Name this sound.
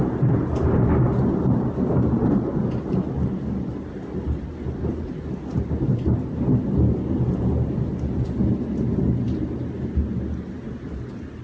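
thunder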